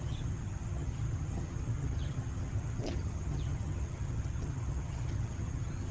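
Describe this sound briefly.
Steady low wind rumble on the microphone.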